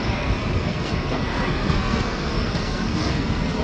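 Steady low outdoor rumble with a hiss above it, with no distinct events.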